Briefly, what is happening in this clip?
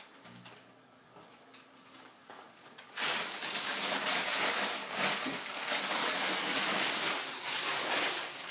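Crumpled brown packing paper crinkling and rustling in irregular bursts as kittens pounce on it and scramble through it.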